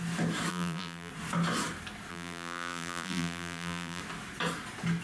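Kitchen knife cutting a cucumber on a cutting board: irregular knocks and clicks of the blade against the board, with short scraping sounds between, the sharpest knock about three seconds in.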